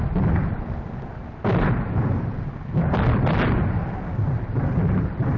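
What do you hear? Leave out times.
1944 battlefield recording of a British artillery barrage with German mortar fire landing about 150 yards away.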